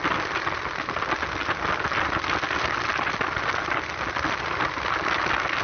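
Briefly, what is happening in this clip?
Wind rushing and crackling over the microphone of a motorcycle riding at speed, with road noise mixed in.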